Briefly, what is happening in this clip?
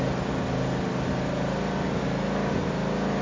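Tractor engine running steadily at an even speed, with no change in pitch or level.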